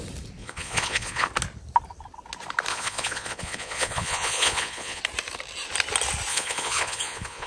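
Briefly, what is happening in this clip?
Light clinks of a small tea glass and rustling of paper napkins and plastic bags being handled, in a run of short sharp clicks and crinkles.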